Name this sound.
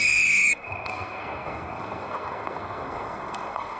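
whistle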